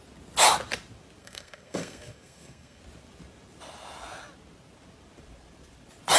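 Cobra hissing in short forceful huffs: two loud, sharp bursts of breath about six seconds apart, a weaker one around two seconds in, and a softer, longer hiss around four seconds in.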